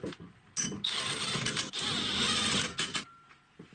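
Car brake disc on its wheel hub spun by hand, turning on the hub bearing for about two seconds starting about a second in, after a couple of short knocks.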